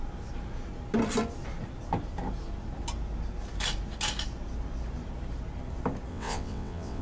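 Dishes and a plastic tray handled on a stainless steel kitchen counter: several separate clinks and knocks, the loudest about a second in, over a steady low hum.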